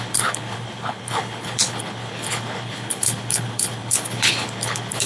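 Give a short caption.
Large powder brush sweeping and tapping setting powder onto the face, heard as faint scattered clicks and soft taps, over a steady low electrical hum.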